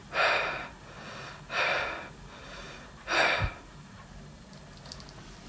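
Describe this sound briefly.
A person breathing heavily.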